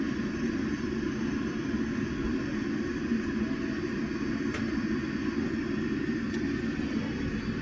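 High-pressure LPG burner roaring steadily under a large iron kadhai of hot frying oil.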